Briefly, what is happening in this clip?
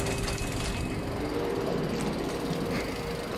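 Red DB S-Bahn commuter train at a station stop.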